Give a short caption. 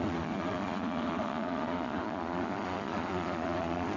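Several BriSCA F1 stock cars' V8 engines racing together, loud and continuous, their pitch rising and falling as they accelerate and back off around the oval.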